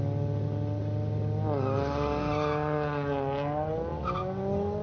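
Ford Escort drag car's engine revving at the start line. It is held at a steady high rev for the first couple of seconds, then drops sharply in pitch, sags and climbs again as the throttle is worked.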